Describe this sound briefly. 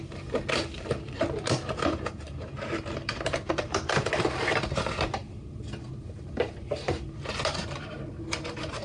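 Hands handling cardboard and plastic packaging while unboxing a small die-cast model airliner: scattered light clicks and taps of the box and plastic tray, with stretches of crinkling plastic wrap.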